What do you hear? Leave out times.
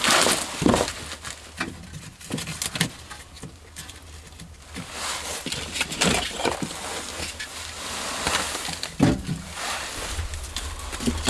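Irregular knocks, clatters and crinkling rustles of split firewood and kindling being handled and stacked into a small wood stove.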